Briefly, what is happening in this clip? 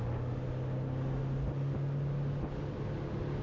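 A boat engine running under way.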